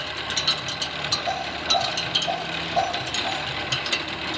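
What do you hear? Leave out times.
A cylinder mower's reel spinning on a cylinder-grinding machine during sharpening, with a dense, rapid metallic clicking and rattling.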